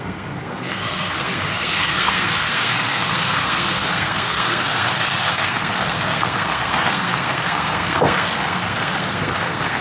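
Egg-and-bread omelet mixture sizzling on a hot iron tawa, starting suddenly about half a second in as it hits the pan, then a steady sizzle. A single brief sharp sound near eight seconds in.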